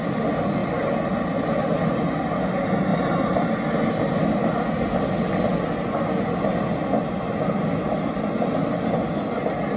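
Steady city street noise of passing traffic.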